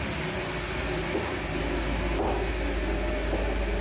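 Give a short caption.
Tap water running steadily into a steel sink while a pot is rinsed, with a few light knocks of kitchenware.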